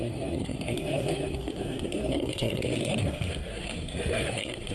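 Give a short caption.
Mountain bike rolling over a dirt and stony trail: tyre noise and the bike rattling.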